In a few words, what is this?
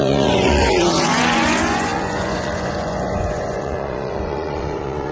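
model airplane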